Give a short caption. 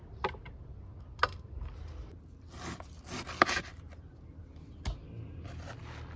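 Kitchen knife cutting and tapping on a wooden chopping board and raw beef pieces being handled in a steel bowl: scattered knocks and scrapes.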